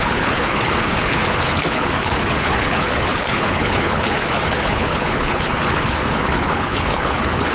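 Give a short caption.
Steady rain with computer keyboard typing.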